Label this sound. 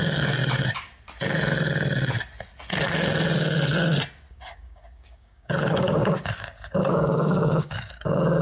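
dog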